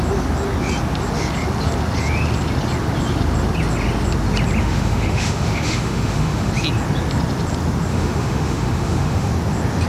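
Small birds chirping now and then over a steady low outdoor rumble, with a sharp click right at the end.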